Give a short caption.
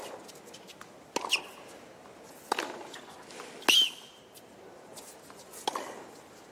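A tennis rally on a hard court.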